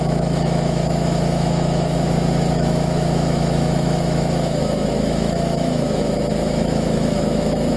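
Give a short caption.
Barreto tracked stump grinder's gasoline engine running steadily at high speed.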